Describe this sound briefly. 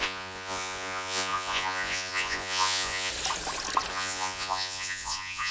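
A child urinating into a toilet bowl.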